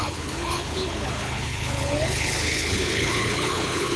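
A steady low engine rumble, with faint voices over it.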